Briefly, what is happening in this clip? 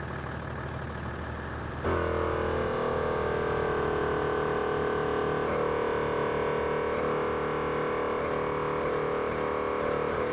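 Supacentre Thumper Max portable 12 V air compressor running steadily while inflating a 4WD's tyres, with the vehicle's engine idling.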